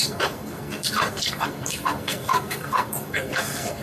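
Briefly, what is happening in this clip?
Close-up sounds of someone eating hot vegetable noodle soup: an irregular string of short wet slurps and mouth smacks while chewing the noodles.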